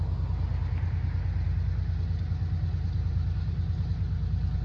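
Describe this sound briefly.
Grade-crossing bell ringing rapidly over the low rumble of a diesel switcher locomotive pulling passenger cars across the crossing.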